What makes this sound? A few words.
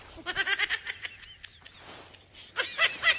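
laughter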